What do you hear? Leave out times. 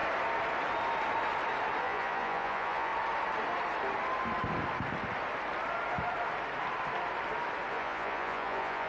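A large audience applauding steadily.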